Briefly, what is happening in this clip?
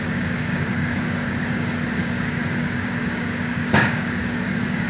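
Wall-mounted air conditioner running with a steady hum and a constant low tone.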